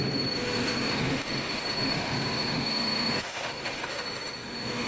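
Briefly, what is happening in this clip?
Upright bagless vacuum cleaner running steadily with a high whine, pushed back and forth over a rug, with a crackle of confetti and glitter being sucked up. The sound swells and dips a little with each pass.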